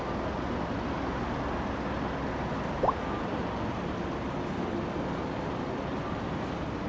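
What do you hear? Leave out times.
Steady city street traffic noise, the even hum of passing road vehicles.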